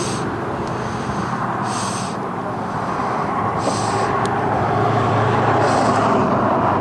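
Steady road-traffic noise with a low vehicle hum that builds about halfway through, and a short high hiss about every two seconds.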